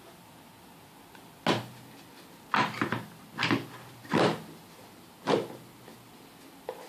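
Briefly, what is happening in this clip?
Laser-cut plywood puzzle box being handled: wooden knocks, clunks and scrapes as the lid is fitted and twisted and a numbered side disc is turned.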